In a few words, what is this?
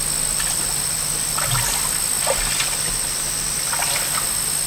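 ambience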